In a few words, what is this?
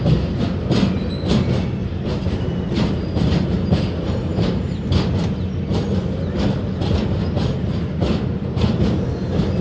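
freight train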